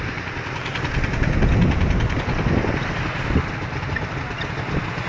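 Steady rushing of the river running under the footbridge, with irregular low thumps and rumbles over it.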